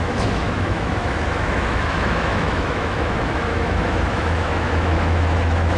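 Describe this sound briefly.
Street traffic: cars and SUVs driving past close by over a steady low rumble.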